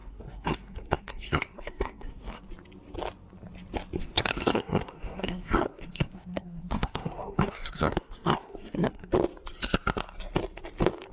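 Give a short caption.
Hard coloured ice being bitten and chewed.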